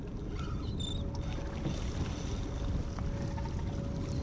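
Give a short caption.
Open-water ambience aboard a small fishing boat.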